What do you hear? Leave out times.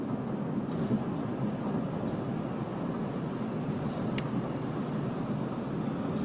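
Steady road and engine noise heard from inside a car's cabin while it cruises along a paved highway, with a constant low hum and a few faint ticks.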